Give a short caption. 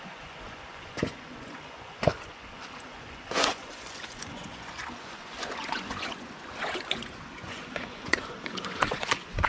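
Shallow creek flowing steadily.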